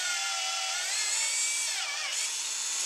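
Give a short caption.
Milwaukee M18 Fuel magnetic drill turning an annular cutter through steel plate: a shrill, steady cutting whine that dips and recovers in pitch a few times as the cutter loads up in the steel.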